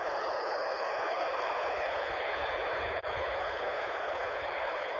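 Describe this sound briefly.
Yaesu FT-470 handheld radio's speaker playing the AO-91 FM satellite downlink.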